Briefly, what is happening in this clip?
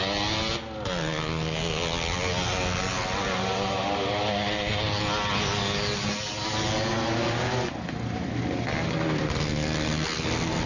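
Motor engines running and revving, their pitch rising and falling again and again over a steady low hum.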